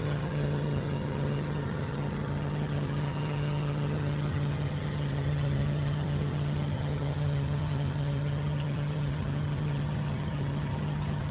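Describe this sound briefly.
Ventrac 4520 compact tractor's engine running steadily at an even speed.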